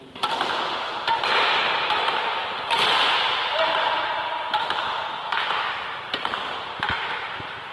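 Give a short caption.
Badminton wall volley.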